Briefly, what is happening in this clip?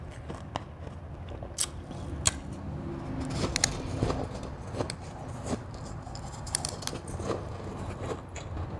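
Close-miked biting and crunching of crushed and powdery molded ice, chewed in big bites: a stream of crisp, crackling crunches.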